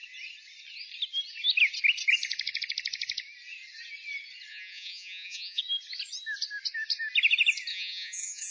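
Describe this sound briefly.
Several songbirds singing together: a continuous chorus of chirps and twitters.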